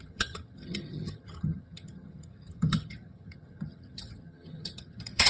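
Utility knife blade carving into a brittle bar of soap, with irregular crisp cracks and crunches as chips break away, the loudest about five and a half seconds in.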